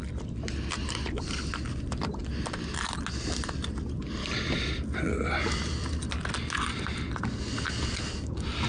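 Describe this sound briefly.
Steady low rumble under many small clicks, taps and scrapes from a flounder being handled and unhooked over a boat deck.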